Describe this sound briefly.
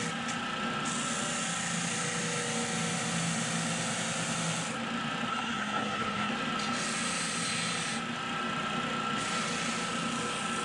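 A Syracuse Sander Co. D-2 15-inch disc sander running with a steady hum and a high steady tone, while an oak board is pressed against the spinning abrasive disc in several passes, each adding a loud hissing grind.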